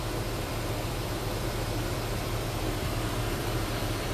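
Steady mechanical hum with an even hiss, unchanging throughout, with no separate knocks or grinding contact.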